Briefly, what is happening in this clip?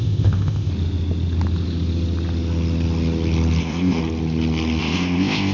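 Light aircraft piston engine running steadily at low power: a low hum with a stack of steady engine tones.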